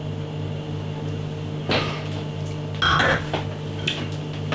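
Stemmed beer glass set down on a hard kitchen counter after a sip: a sudden short clatter about three seconds in, with a small click a second later. A faint steady hum runs underneath, and a soft noise comes about two seconds in.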